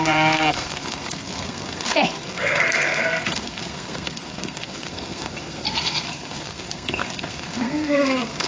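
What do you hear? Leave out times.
A mixed flock of sheep and goats bleating, with about eight separate quavering calls.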